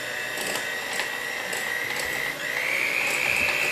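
Electric hand mixer whipping heavy cream in a glass bowl: a steady motor whine that steps up in pitch about two and a half seconds in, with faint ticks now and then.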